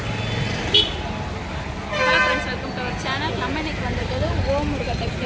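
Busy city street traffic: a steady rumble of engines with vehicle horns honking, a short toot just over half a second in and a longer honk about two seconds in.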